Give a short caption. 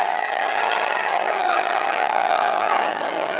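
A basketball bouncing on a hardwood gym floor during live play, under the steady shouting and chatter of players, benches and spectators in a large gym.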